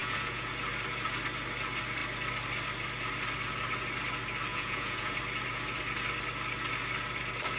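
Commodore 1571 floppy disk drive running its performance test, a steady whir of the spinning disk while the track writes and reads go through without errors. One short click near the end.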